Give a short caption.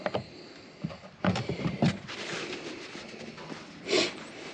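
Plastic oil drain pan being handled and capped: scattered knocks and clicks.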